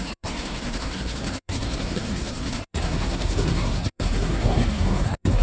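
Colouring pen scratching and rubbing on paper as a drawing is coloured in, faint and steady, cut by brief silent gaps about every second.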